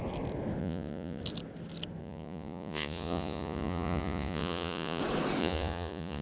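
Steady rumble of wind on the microphone with surf behind it, and a few sharp snips from scissors cutting bait fish on the sand in the first half.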